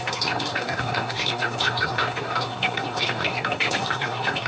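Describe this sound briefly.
Aquarium filter outflow pouring into shallow tank water, a steady trickle of many small splashes and drips over a constant low motor hum.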